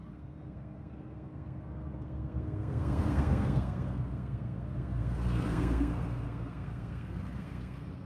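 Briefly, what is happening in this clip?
Cars passing on a road one after another, each swelling and fading away. There are four passes.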